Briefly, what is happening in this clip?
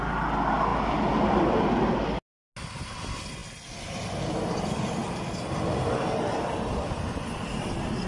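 Highway traffic passing close by, vehicles going by one after another with a swell as each one passes.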